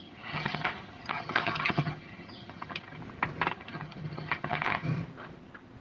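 Light clicks and rustles of a plastic bulb holder and its twisted electrical wire being handled against cardboard, in a few short clusters, the sharpest click about four and a half seconds in.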